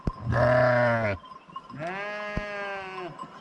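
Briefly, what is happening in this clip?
A flock of sheep bleating: two long bleats.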